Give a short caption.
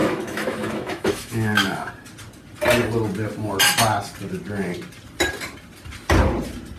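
Ice cubes clinking as they are put into a metal cocktail shaker tin.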